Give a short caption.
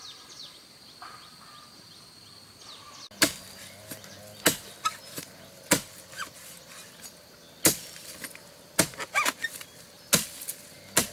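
A series of sharp knocks and impacts, irregularly spaced, mixed with rustling noise.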